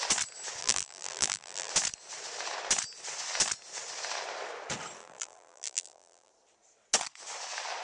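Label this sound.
rifle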